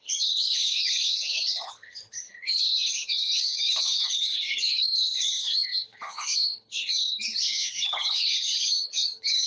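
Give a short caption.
A flock of lovebirds chattering with high-pitched calls almost without pause.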